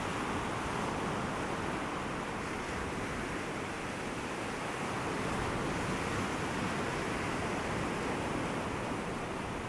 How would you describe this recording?
On the shore with some strong wind and breaking waves, freezing cold and no other people around. Binaural recording with Sennheiser Ambeo Smart Headset, flurry wind shield (like regular headphones), iPhone 8 plus, Voice Record Pro.